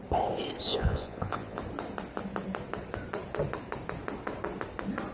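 Close-miked ASMR mouth sounds: a soft breathy whisper near the start, then a quick run of wet lip and tongue clicks, about five a second.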